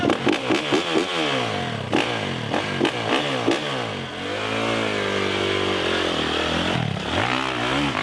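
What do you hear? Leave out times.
Dirt bike engine revving up and down in quick throttle blips.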